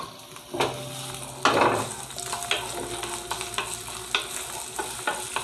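Chopped shallots and garlic sizzling in hot oil in a frying pan, stirred with a wooden spatula that scrapes and taps against the pan. The sizzle swells about half a second in.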